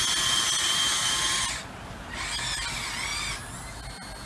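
Small electric motors of an RC CAT 906 wheel loader whining: a steady high whine that stops just under two seconds in, then a shorter wavering whine about half a second later.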